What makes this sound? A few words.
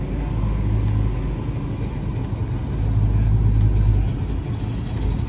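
car engine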